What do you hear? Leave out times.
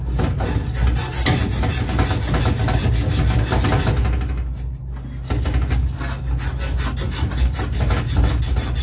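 Copper refrigerant tubing being sanded with a strip of sand cloth, rubbed back and forth in fast strokes to clean the pipe before brazing.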